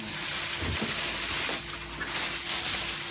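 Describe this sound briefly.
Bubble wrap rustling and crinkling irregularly as hands handle a wrapped washing-machine door inside a cardboard box.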